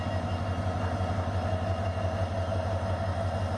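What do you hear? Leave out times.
EMD WDP-4D diesel locomotive's two-stroke V16 engine running under power as it pulls slowly away, a steady deep throb.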